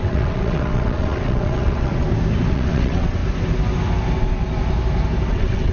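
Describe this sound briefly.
Car and truck engines running in slow, backed-up traffic: a steady low rumble, with faint voices in the background.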